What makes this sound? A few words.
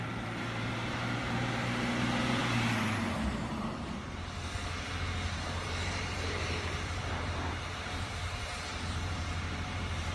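diesel truck engine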